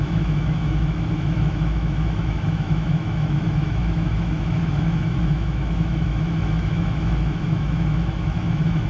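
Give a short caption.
Piper PA-25-235 Pawnee's six-cylinder Lycoming engine and propeller running at a steady, unchanging drone, heard from inside the cockpit.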